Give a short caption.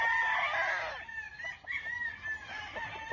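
Many gamefowl roosters crowing one after another, the crows overlapping into a near-constant chorus with only brief pauses between them.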